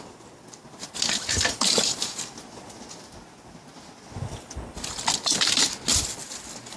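A cat gives one short meow, then scratches and paws at a front door in two bursts of rapid scraping and knocking.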